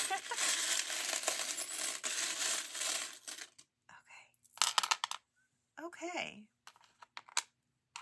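Small metal charms jingling together in a dense rattle for about three seconds, then a few separate clinks as they land and settle on the tabletop board.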